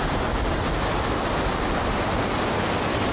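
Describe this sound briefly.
Ocean surf breaking and washing onto a shore, a continuous hiss of foaming water.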